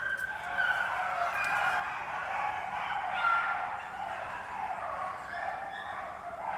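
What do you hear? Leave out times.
A large group of kennelled beagles barking and howling at once, many voices overlapping in a continuous chorus with wavering pitch.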